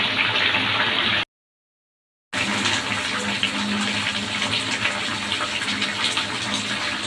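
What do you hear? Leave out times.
Padang sauce simmering in a wok, bubbling and sizzling with a dense crackle of small pops as it cooks down to reduce.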